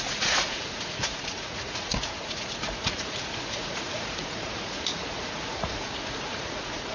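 Steady hiss of light rain in a forest, broken by a few scattered sharp knocks and crackles in the first half. The loudest is a single sharp knock about one and a half seconds in.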